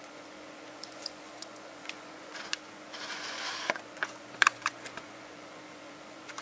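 A brief rustle, then a handful of sharp clicks and taps over a steady low hum.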